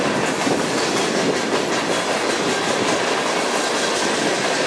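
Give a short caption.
Freight train's cars, centerbeam flatcars and boxcars, rolling past close by: a loud, steady rumble with the clickety-clack of wheels over rail joints.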